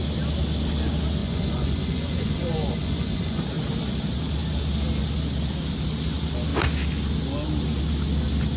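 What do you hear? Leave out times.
A golf iron striking the ball off turf.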